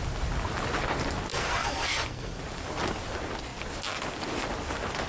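Tarp fabric rustling and scraping in several short bursts as it is pulled and adjusted on a wooden pole, the loudest about four seconds in, over a low wind rumble on the microphone.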